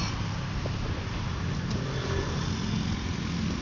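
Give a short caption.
Motorcycle engine running steadily while under way, with road and traffic noise.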